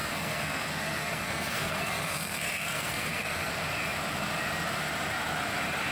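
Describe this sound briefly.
Fairground ambience: a steady low mechanical hum with a constant background bustle.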